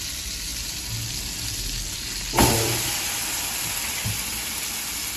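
Butter and garlic sizzling in a frying pan. About two and a half seconds in, a raw rib-eye steak is laid into the hot butter, and the sizzling jumps suddenly louder and stays louder.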